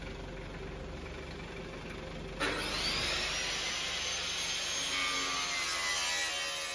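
An engine idles steadily for about three seconds, then an angle grinder starts suddenly, its whine rising as the disc spins up, and cuts into the front wheel arch of an off-road SUV to trim it so the tyre no longer rubs on steering lock. The grinding stops abruptly near the end.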